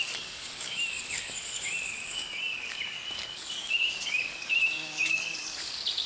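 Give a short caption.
Small birds calling in a series of short chirps, with scattered sharp ticks.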